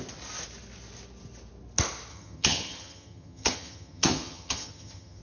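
Five sharp slaps of hands, irregularly spaced, beginning about two seconds in.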